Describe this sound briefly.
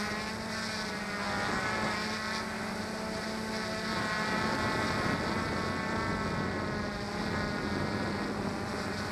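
Multirotor drone's electric motors and propellers buzzing steadily, a whine of many tones whose pitch wavers slightly as the motors change speed.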